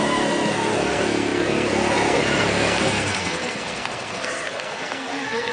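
Rally car engine running steadily at low revs, with voices from the crowd over it; the engine sound drops away about two and a half seconds in.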